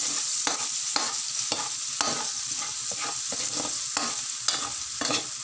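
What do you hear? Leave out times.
Chopped onion sizzling in hot oil in a metal wok.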